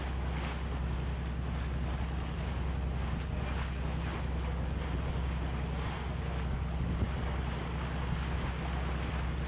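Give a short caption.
A boat's engine running at steady cruising speed, a constant low hum, with wind buffeting the microphone and water rushing past the hull.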